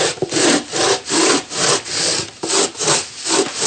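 Rhythmic back-and-forth rasping strokes, about two to three a second, steady throughout.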